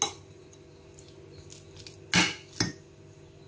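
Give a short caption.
A metal spoon stirring chopped greens, onion and spices in a glass bowl, clinking sharply against the glass about a dozen times.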